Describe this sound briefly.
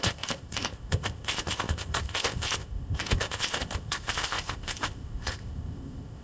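1925 Remington Model 2 portable typewriter being typed on in fast runs of sharp keystrokes, with a few short pauses.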